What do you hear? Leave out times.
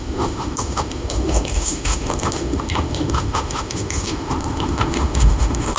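White lop-eared rabbit chewing cucumber: a quiet, rapid, steady run of small crunching bites, with a few louder crunches scattered through.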